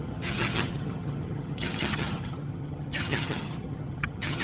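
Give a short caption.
Front-loading washing machine running a wash cycle.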